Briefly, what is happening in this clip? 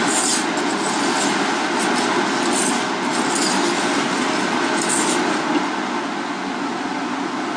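Freshly dropped coffee beans rustling and rattling as they are stirred with a wooden stick in the perforated cooling tray of a Coffee-Tech FZ-94 lab roaster, over the roaster's steady fan noise.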